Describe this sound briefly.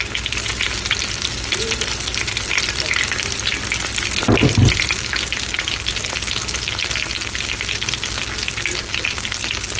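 Panko-breaded mozzarella corn dogs deep-frying in hot oil in a cast-iron skillet: a steady, dense crackle and sizzle, with a few sharper clicks scattered through it.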